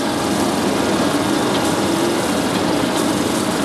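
Stone Slinger truck running steadily as its conveyor belt throws gravel: an even engine hum under a continuous noisy wash.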